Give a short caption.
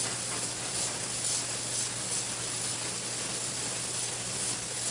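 Pencil-painting machine running: a steady hiss with a low, even hum underneath.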